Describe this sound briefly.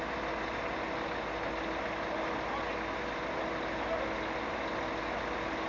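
A mobile crane's diesel engine running steadily under load while it hoists a railcar's engine, a constant drone with an unchanging hum.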